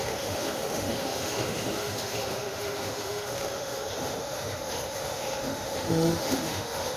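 Kitchen tap running steadily into the sink while hands are rinsed under the stream, washing off kneaded dough.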